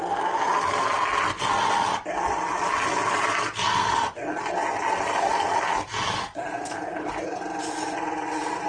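A Rottweiler growling and snarling as an electric nail grinder is run on its front claws, with the grinder's steady motor whine underneath.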